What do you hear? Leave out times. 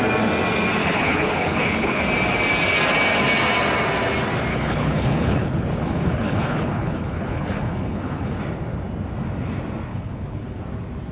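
Airbus A321 jet airliner climbing out just after takeoff: loud jet engine noise with a high whine.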